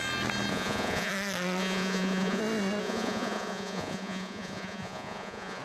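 Toyota GR Yaris Rally1 rally car at full throttle on a gravel stage, its engine pitch climbing and dropping several times as it passes. The sound cuts off abruptly about five and a half seconds in, giving way to a quieter passage.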